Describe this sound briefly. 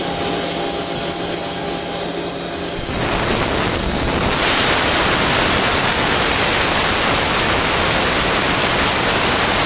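Drilling rig boring a hole into the ground.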